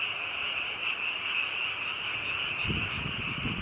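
A loud, dense chorus of frogs calling without a break, a steady high-pitched trill. Low muffled thumps come in near the end.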